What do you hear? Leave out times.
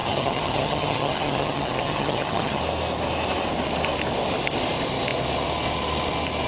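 Quad bike engine running under way along a gravel track, with a steady rush of noise and rattle from the ride; the low engine drone eases off briefly a few times as the throttle changes.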